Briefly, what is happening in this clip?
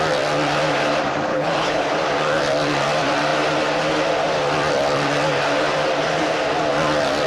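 Motorcycle engine running steadily at high revs as the bike circles the vertical wooden wall of a wall-of-death drum, its note wavering slightly throughout.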